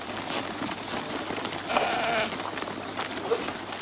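A sheep bleats once, briefly, about two seconds in, over a steady noisy background.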